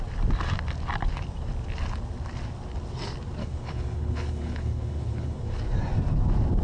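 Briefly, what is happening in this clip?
Wind and handling noise on a GoPro's microphone as it is swung about on a telescopic pole: a steady low rumble with scattered knocks and rubs.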